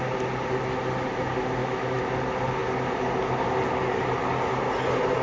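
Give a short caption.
A steady low mechanical hum with a faint even background hiss, unchanging throughout.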